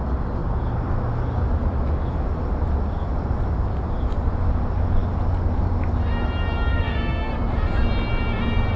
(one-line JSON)
{"title": "仁和步道, Hukou Township, Hsinchu County - Under the high speed railway", "date": "2017-08-12 17:43:00", "description": "Under the high speed railway, traffic sound, An old man practicing playing the suona below the track", "latitude": "24.88", "longitude": "121.07", "altitude": "143", "timezone": "Asia/Taipei"}